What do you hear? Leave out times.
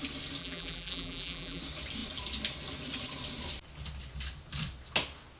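Kitchen faucet running into the sink over potatoes being scrubbed with a brush.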